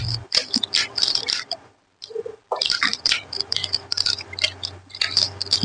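Close-miked chewing of hand-fed rice and curry: a quick run of wet smacks and clicks from the mouth, breaking off for about a second midway before carrying on.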